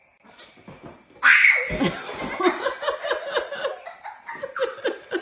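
A girl laughing hard: a sudden loud cry of laughter about one and a half seconds in, then a long run of rapid, repeated laughs that fade near the end.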